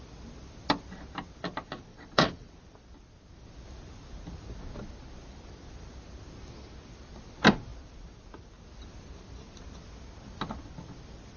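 Metal window latch clacking and rattling as a cat paws at it: a quick run of clicks about half a second in, a single sharp clack in the middle, and two more near the end.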